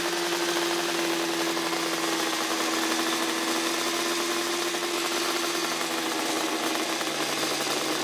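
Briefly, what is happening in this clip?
Kawasaki KR500's square-four two-stroke racing engine running at steady revs on the stand.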